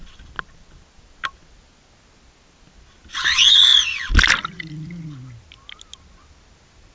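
A camera on a baited fishing rig going into the sea: a brief rushing swish, a hard splash as it hits the water a little past four seconds in, then bubbling gurgles that drop in pitch as it sinks.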